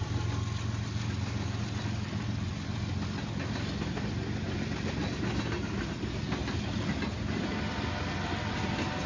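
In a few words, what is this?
freight train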